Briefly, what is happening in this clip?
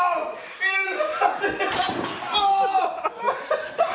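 Several men talking over one another and laughing, in lively group chatter with no single clear voice.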